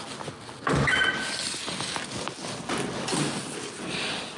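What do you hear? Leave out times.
Footsteps and knocks on a hard floor.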